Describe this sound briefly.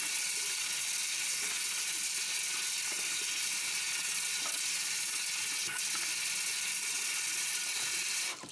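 Tap water running steadily into a sink while hands are washed.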